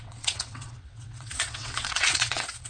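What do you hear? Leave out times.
Yu-Gi-Oh booster pack wrapper being handled and torn open by hand, the plastic wrapper crinkling and crackling in irregular short bursts.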